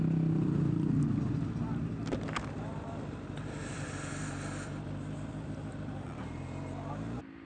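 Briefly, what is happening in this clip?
Motorcycle engine running as the bike slows and rolls in among parked bikes, with wind and road noise.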